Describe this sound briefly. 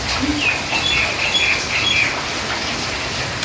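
Steady rain falling.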